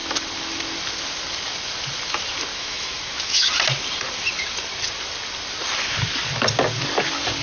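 Water spraying from a garden hose nozzle into a plastic watering can, a steady hiss, with a few sharp plastic knocks and clatters about halfway through and again near the end.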